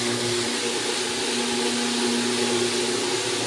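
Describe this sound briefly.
Floor grinding machine running steadily as it wet-grinds a terrazzo floor through a water slurry: a constant motor hum under an even grinding hiss.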